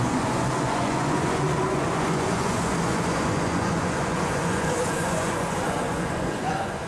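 Las Vegas Monorail train running along the guideway past the station platform, a steady loud hum of motors and rolling tyres that eases off slightly near the end.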